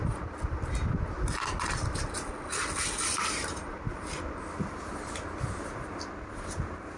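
Box cutter slicing through packing tape on a cardboard shipping box, with rasping strokes, clicks and the cardboard flaps scraping as they are handled. The loudest strokes come about one and a half and two and a half seconds in, followed by quieter rustling and scraping.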